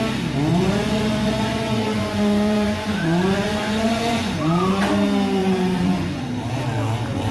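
Chainsaw cutting into a tree trunk, its engine running high and then repeatedly sagging in pitch under load and climbing back, several times.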